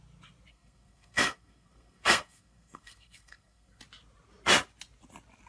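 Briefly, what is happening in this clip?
Pug puppy giving short, sharp barks.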